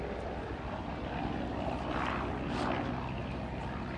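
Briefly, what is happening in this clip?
A de Havilland DH-9 biplane in flight, its six-cylinder inline Beardmore-Halford-Pullinger engine and propeller running with a steady, even note.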